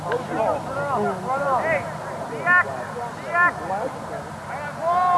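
Scattered shouts and calls from players and spectators across a lacrosse field, heard at a distance, with louder calls about two and a half seconds in, about three and a half seconds in and near the end.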